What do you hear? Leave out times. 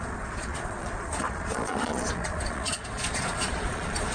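A dove or pigeon cooing in the background, with a few short noisy bursts.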